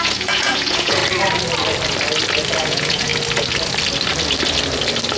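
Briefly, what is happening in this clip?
River eels sizzling and crackling in a wire grill basket over a charcoal clay stove.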